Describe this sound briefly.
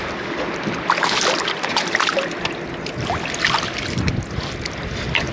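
Water lapping against a fishing boat's hull, broken by many scattered, irregular knocks and clatters from people and gear moving about the boat deck.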